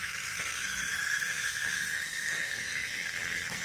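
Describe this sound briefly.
Small electric motor of a battery-powered Brio toy train whining steadily, its pitch slowly rising.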